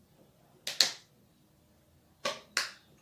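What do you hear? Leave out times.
Sharp, irregular clicks and knocks of plastic bottles being handled and set down on a bench while oil is poured into water, about eight to ten in all.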